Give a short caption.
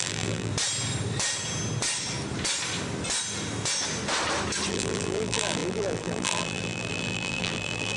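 Workshop noise over a steady background hum.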